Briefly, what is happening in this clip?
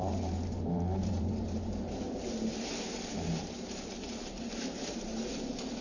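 Plastic laser toner cartridge parts being handled by gloved hands: scattered light clicks and rustles over a steady low buzz.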